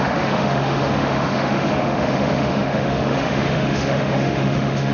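An aircraft running close by: a loud, steady drone with a constant low hum that holds level throughout.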